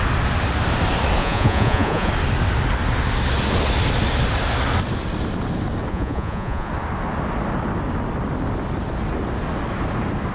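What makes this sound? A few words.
wind noise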